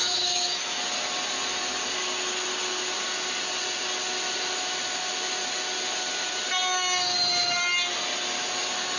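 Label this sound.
router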